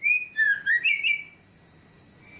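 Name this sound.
songbird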